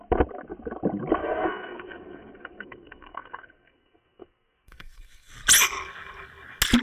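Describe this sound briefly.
Water rushing and gurgling over an underwater fishing camera as it is pulled through the water, with irregular knocks and rattles against its housing.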